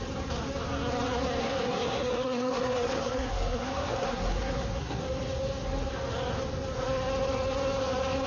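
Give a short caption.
Honeybees buzzing close up: a steady, wavering hum that swells louder at moments, from a clump of worker bees balled around a queen.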